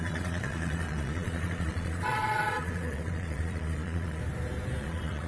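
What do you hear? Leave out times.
Traffic on a flooded street, with tyres moving through standing water over a steady rush of noise.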